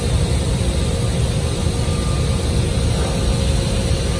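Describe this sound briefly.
SNK HPS-120B five-axis horizontal profiler running while its pallet shuttles a workpiece table into the machine: a steady mechanical rumble and hiss with a steady hum.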